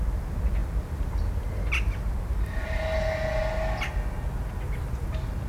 Warta river embankment, Srem - saw snarls
recorded by the river, bit outside of the city. someone working with a saw or a grinder on the other side of the river. distant traffic from the bridge (Roland r-07 internal mics)